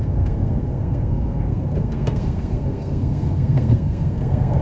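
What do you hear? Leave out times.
A car driving slowly, heard from inside the cabin.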